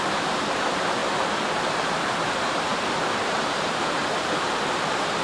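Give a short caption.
Mountain stream babbling as it spills in a small cascade between boulders into a pool: a steady, even rush of water with no breaks.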